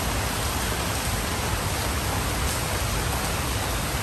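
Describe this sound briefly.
Steady rain falling: an even hiss, with a few faint separate drop ticks.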